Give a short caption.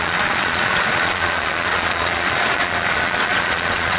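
HO scale model freight train rolling along the track.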